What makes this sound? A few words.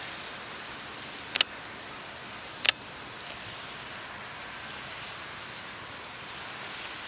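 ambient noise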